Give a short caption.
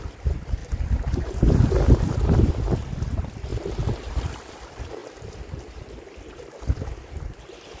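Wind buffeting the microphone over the sea washing against rocks.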